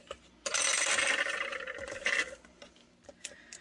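A bone folder rubbed firmly over a clear plastic flip-flap photo sleeve, a scratchy scraping rub lasting about two seconds starting near the first second, pressing the dot glue underneath flat to secure it. A few faint clicks of handling follow.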